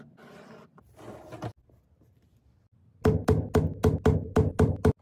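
A run of eight quick hammer strikes, about four a second, each with a short ring. They follow soft rustling and scraping from handling the work.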